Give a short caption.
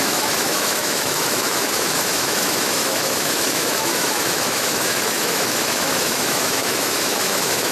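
Heavy rain falling steadily onto standing floodwater, a continuous even hiss that does not let up.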